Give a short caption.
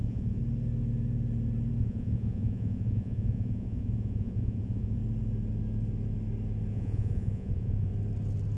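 Engine and road noise heard from inside a moving vehicle's cabin.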